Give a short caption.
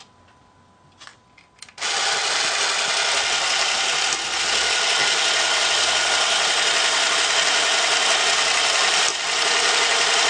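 Keystone A-7 16 mm movie camera's spring-wound clockwork motor running.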